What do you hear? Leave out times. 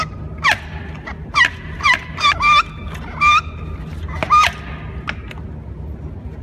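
Swaging tool pressing a swage fitting onto stainless steel wire rope: two runs of sharp clicks and short high squeaks of metal under load.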